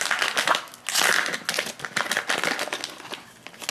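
Foil blind bag being torn open and crinkled by hand, a dense run of quick crinkles that is loudest in the first half and dies down near the end.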